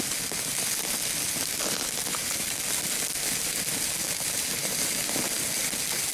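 A steak sizzling on a grill rack over a campfire: a steady hiss with small scattered pops and crackles.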